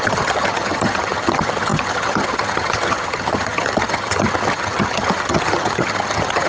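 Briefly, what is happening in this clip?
Campfire crackling, with a few sharp pops of burning wood.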